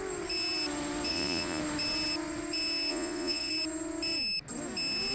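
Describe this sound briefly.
Eachine EC250 quadcopter's brushless motors and propellers whining steadily in flight.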